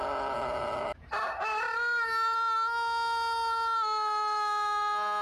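Rooster crowing: a wavering crow ends just over half a second in, then after a brief gap a long, steady, held call starts and carries on.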